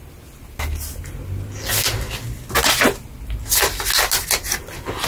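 A paper banknote and a clear plastic binder pocket rustling and crinkling as the note is slipped into the pocket, heard as a series of short, sharp rustles and clicks.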